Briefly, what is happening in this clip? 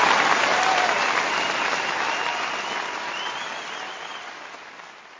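Concert audience applauding, with some cheering, after the choir's last note dies away.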